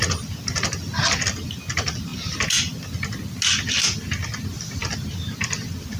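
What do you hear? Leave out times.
Super Hyperion Beyblade spinning top whirring and rattling on the plastic floor of a Beyblade stadium, slowly fading as it loses spin in a stamina run.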